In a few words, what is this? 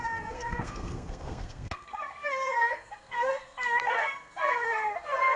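dog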